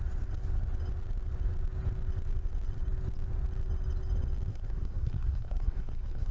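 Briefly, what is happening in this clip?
Steady low engine and road rumble inside a moving coach bus at cruising speed, with a thin steady whine running under it.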